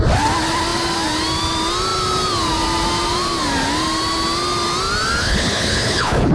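GEPRC Cinelog 35 FPV drone's brushless motors and propellers whining, heard from the onboard camera. The pitch rises and falls with the throttle. The whine drops away briefly at the start as the drone dives, and again near the end as it flips, then picks back up.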